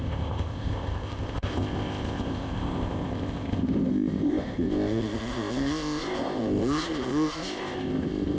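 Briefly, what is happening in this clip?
Enduro motorcycle engine being ridden hard over rough dirt.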